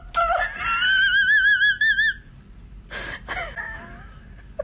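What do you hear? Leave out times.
A person laughing hysterically in high-pitched gasps and wails.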